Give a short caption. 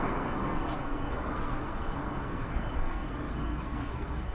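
Distant city traffic and an elevated U-Bahn train crossing a bridge: a steady wash of noise.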